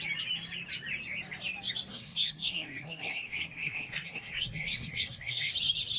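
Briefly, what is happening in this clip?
Many caged competition songbirds singing at once: a dense, unbroken chorus of rapid overlapping chirps, whistles and trills.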